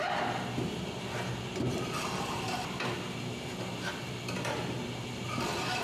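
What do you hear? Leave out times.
A spoon stirring thick, creamy risotto in a stainless steel sauté pan, with irregular scrapes and clinks against the pan, over a steady background hum. This is the last stir that works in the heavy cream just added.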